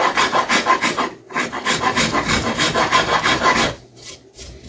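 Nicholson four-in-hand rasp, coarse side, filing a wooden axe handle in quick back-and-forth strokes to take material off fast. The strokes pause briefly about one and a half seconds in and stop about four seconds in.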